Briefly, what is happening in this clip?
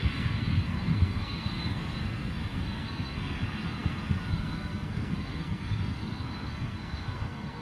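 Low, steady rumble of a Boeing 767-300's jet engines.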